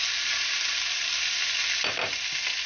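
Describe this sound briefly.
Julienned onion, green pepper and carrot frying in oil in a wok, with raw chicken strips just added: a steady sizzle.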